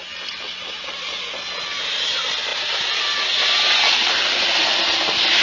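Racetrack noise at the start of a harness race, an even rushing sound that swells steadily louder as the field leaves the gate.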